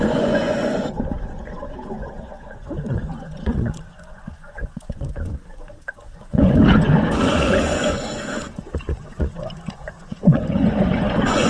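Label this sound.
diver bubbles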